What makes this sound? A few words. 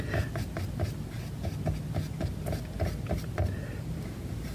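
paintbrush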